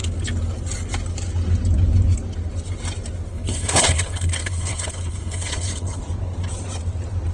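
Small crackles, rustles and tearing of crunchy fried chicken and its paper packaging being handled and eaten, loudest about three and a half seconds in, over a steady low hum.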